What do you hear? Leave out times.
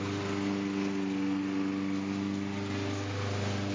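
Walk-behind lawn mower engine running at a steady speed as it is pushed across grass.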